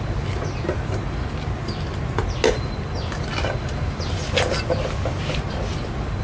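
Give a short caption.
Scattered clicks and knocks from handling a plastic-lidded formula milk tin and a small bottle.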